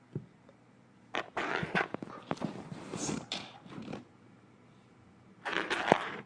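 Close rustling and brushing against the microphone as a long-haired cat on its back is handled at close range, in several short bursts with a few sharp clicks and quiet gaps between.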